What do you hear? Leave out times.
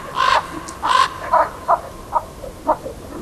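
Crows calling.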